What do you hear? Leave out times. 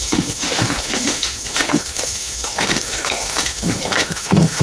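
Hands squishing through wet, sticky bread dough in a tub as flour is worked into the liquid: faint, irregular wet squelches.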